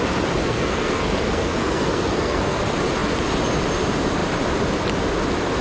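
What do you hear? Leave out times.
Mountain headwater stream rushing over boulders and small cascades: a steady, loud rush of whitewater.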